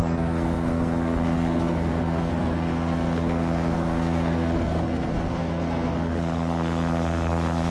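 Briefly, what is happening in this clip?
Light propeller plane's engine running at a steady drone under heavy wind rush.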